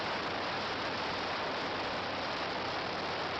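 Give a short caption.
Harley-Davidson Shovelhead V-twin engine running at a steady cruising speed, heard from the saddle under heavy wind noise on the microphone.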